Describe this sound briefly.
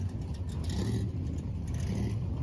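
Loud, rumbling engines of pro street muscle cars rolling slowly past one after another.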